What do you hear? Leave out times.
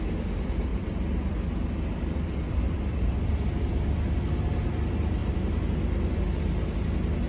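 Scania DC9 five-cylinder diesel of a Scania K230UB bus running, heard from inside the passenger cabin as a steady, low rumble.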